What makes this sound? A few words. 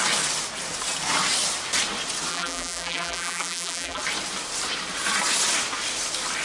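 scythe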